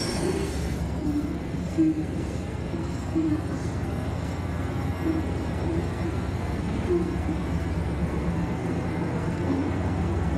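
Diesel engines of a Taiwan Railways DR2800 diesel multiple unit idling while it stands at the platform: a steady low drone in the underground station.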